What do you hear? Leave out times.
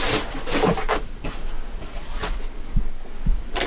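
Cardboard packaging and plastic wrap being handled, scraping and rustling at irregular moments.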